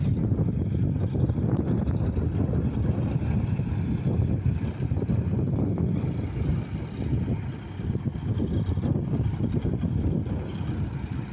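Diesel engines of two Sonalika tractors running hard under load as one tractor tows the other, stuck in sand with a loaded trolley, through shallow water. A steady low engine drone that swells and dips.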